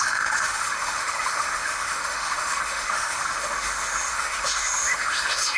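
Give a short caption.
Outdoor nature ambience: birds chirping.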